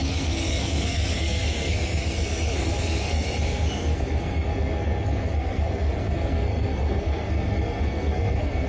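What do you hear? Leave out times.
EMD diesel-electric locomotive's engine running steadily with a deep, even hum.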